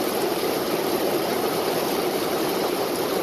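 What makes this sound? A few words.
rain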